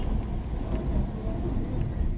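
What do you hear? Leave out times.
Traffic noise heard from inside a moving car: a steady low rumble of engine and tyres on the road.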